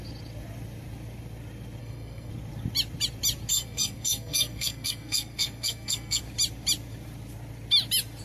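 Southern lapwing calling: a fast run of sharp, shrill calls, about four a second, starting about a third of the way in, a short pause, then more calls near the end. This is its alarm call near its nest and chick.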